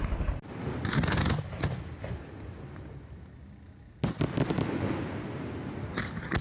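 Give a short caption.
Aerial fireworks display: shells bursting in quick volleys of sharp bangs, with crackling between them, coming in several salvos separated by short lulls.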